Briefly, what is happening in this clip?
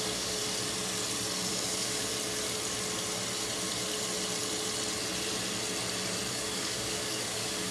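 Tap water running into a bathroom sink.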